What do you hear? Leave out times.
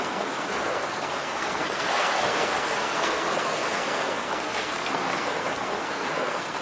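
Seawater lapping and washing against shoreline boulders: a steady rush of small waves.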